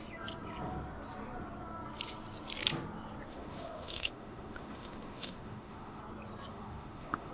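A wet fishing net being shaken and picked through by hand on mud: irregular short crunchy rustles and squelches of mesh, mud and leaves, the loudest about two and a half and four seconds in.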